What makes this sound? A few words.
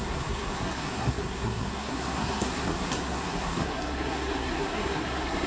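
excavator engine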